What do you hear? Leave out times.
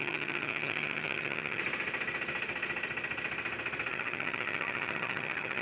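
Tractor engine running with a rapid, steady knocking chug.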